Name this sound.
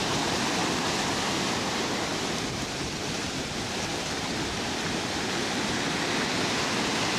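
ocean surf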